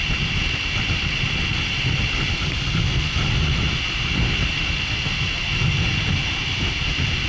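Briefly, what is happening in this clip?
Triumph Tiger 900's three-cylinder engine running with a steady low rumble.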